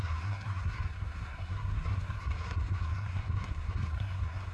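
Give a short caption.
Harley-Davidson FLHT's air-cooled V-twin engine running at highway speed with wind rush, heard from the rider's seat.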